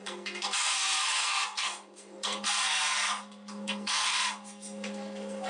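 Handheld power tool running in three short bursts of about a second each, over a steady low hum.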